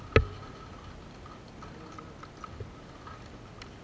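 A single sharp knock about half a second in, with a few faint ticks around it.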